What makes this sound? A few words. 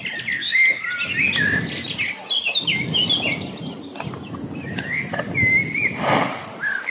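wind chime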